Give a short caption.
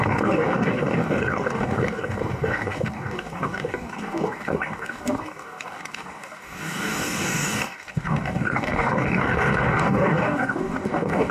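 Scuba diver breathing through a regulator underwater: long gurgling bursts of exhaled bubbles, four in all, with a short high hiss of inhalation in two of the gaps.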